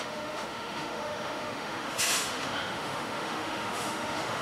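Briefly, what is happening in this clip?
Colas Rail Class 70 diesel locomotive approaching and passing with a loaded log train, its engine and the train's running noise growing steadily louder.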